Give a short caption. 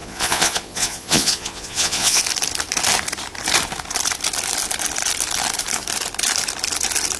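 Clear plastic bag crinkling and rustling in irregular bursts as hands handle a squishy toy inside it.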